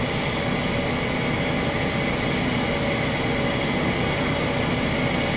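Steady background hiss with a faint constant hum: room tone, with no distinct handling sounds.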